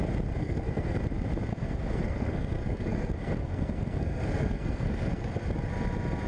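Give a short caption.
Motorcycle engine running at a steady cruise on the move, with a dense low rumble of wind and road noise. Its level and pitch barely change.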